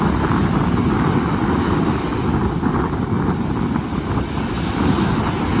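Small ocean waves breaking and washing up a sandy beach, a steady rush of surf, with wind buffeting the microphone as a heavy low rumble.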